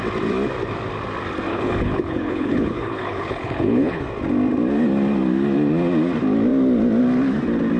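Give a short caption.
Enduro dirt bike engine being raced, its revs rising and falling again and again with a constantly wavering pitch.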